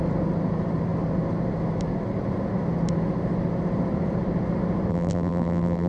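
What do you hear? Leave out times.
Steady road and engine noise inside a car cruising on a freeway at about 55 to 63 mph.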